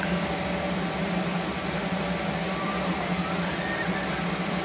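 Mechanical bull ride's machinery running with a steady, even drone and a constant low hum as the bull turns slowly.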